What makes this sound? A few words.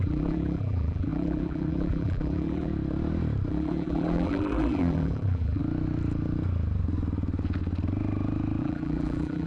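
motorcycle engine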